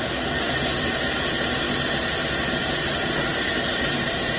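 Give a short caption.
Kitchen faucet running a steady stream into a stainless steel pot in the sink, filling it with water.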